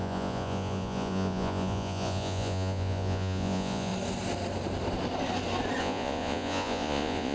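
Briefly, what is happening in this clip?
An EWS Class 66 diesel-electric locomotive, with its two-stroke V12 engine, running light through a station. A steady engine drone and a thin high whine grow as it approaches.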